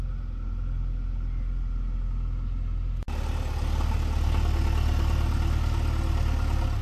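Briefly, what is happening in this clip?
Heavy diesel machine's engine running continuously, its pitch and load shifting up and down.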